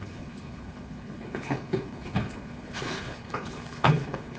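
A few short knocks and taps of objects being handled on a tabletop, with two louder bumps about two and a half and four seconds in, over a low room hum.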